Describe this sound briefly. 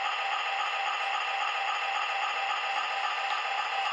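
Model-railway diesel sound module playing a small diesel engine's running sound, a steady, evenly chugging note. It is on test and not yet adjusted.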